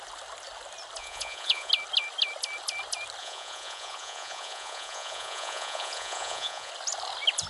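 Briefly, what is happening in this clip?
Steady rush of a stream, with birds chirping and trilling over it now and then.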